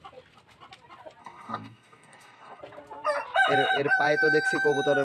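Rooster crowing: one long, loud held call of about two seconds starting a little past halfway, over low clucking of a shed full of chickens.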